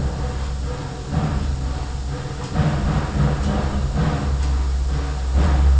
Istanbul, Tarlabasi. - Ramadan wake-up drum-call to eat at 3.35h in the morning